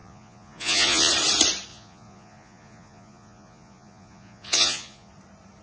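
A row of dominoes toppling one after another in a chain, a rapid clatter lasting about a second. A second, shorter clatter comes about four and a half seconds in.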